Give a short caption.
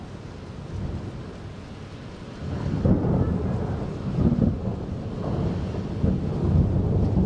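Thunder from a lightning strike about 2 km away, with rain falling. A low rumble builds.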